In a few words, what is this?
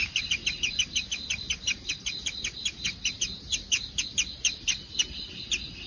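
chirping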